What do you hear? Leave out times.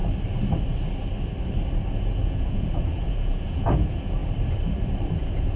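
A passenger train running, heard from on board.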